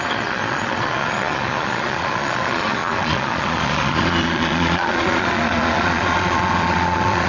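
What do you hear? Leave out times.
Diesel engines of a Komatsu PC130 excavator and a six-wheel dump truck running steadily.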